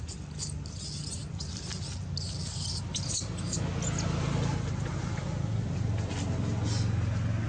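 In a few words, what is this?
monkey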